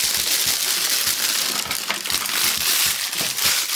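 Thin clear plastic candy bag crinkling and crackling as it is handled, pulled open and emptied of small wrapped candies, with a dense run of short crackles.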